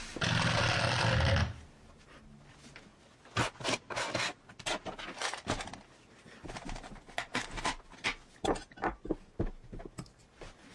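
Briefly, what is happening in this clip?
Scattered small clicks and knocks of LEGO pieces handled with metal tweezers and pressed onto the model.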